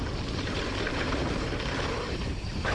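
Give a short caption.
Wind rushing over the microphone and knobby tyres rolling over a dirt trail as a mountain bike descends. The rumble is steady and heavy in the low end, dipping briefly now and then.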